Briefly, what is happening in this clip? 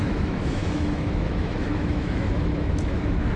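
Wind rumbling hard on the microphone over open water, with a faint steady hum underneath.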